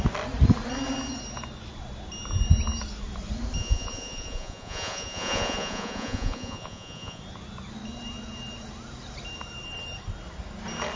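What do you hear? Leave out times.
Multirotor drone's motors buzzing overhead, the pitch wavering as the throttle changes.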